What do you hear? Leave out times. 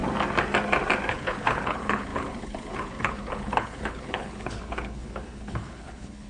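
Plastic ball rattling as it rolls around a circular ball-track cat toy.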